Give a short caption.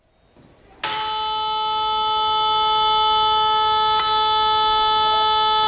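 Loudspeaker driven by a signal generator sounding a single steady, buzzy tone into a Kundt's tube, setting up standing waves in the air column that pattern the cork dust.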